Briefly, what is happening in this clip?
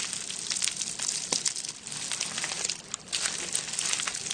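Paper scraps and paint sample cards being handled and shuffled by hand: continuous crinkling and rustling, full of small crackles, with a few brief lulls.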